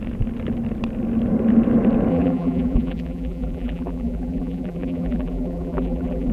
Galatas, Crete, hydrophone in the sand
hydrophone half buried in the sand at the sea